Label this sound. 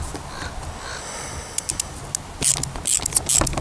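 ratchet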